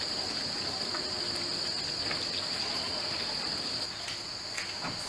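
Steady, high-pitched trill of insects, continuous until it stops about three and a half seconds in.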